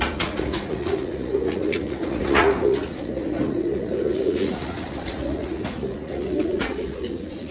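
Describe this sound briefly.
Pigeons cooing, low wavering coos repeating one after another.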